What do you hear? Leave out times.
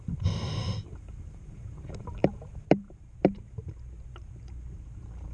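Underwater sound of a diver breathing through a regulator.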